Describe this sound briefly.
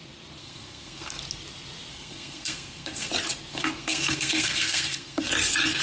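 Steel spoon stirring and scraping inside a steel bowl, mixing ground spices with a little water into a paste.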